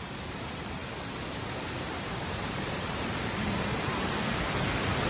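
Steady rushing hiss of falling water from a waterfall, growing gradually louder.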